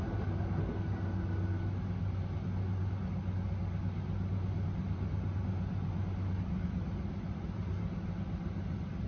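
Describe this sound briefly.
DART light rail train running, a steady low hum and rumble heard on board. A faint steady whine comes and goes a few times over it.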